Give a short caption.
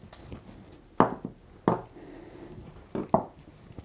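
Scattered sharp clicks and knocks of small-parts handling: a screwdriver working the screws of a ceramic thermocouple terminal block, and the screwdriver and ceramic parts being put down on a wooden workbench.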